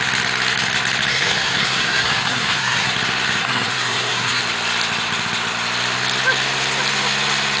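Light single-seat autogyro's engine and propeller running steadily on the ground while its rotor spins up, a steady engine note with a fast rhythmic beat.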